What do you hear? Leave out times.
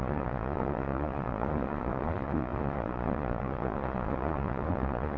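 Rockslide on a mountain road: a steady low rumble of rock and debris coming down.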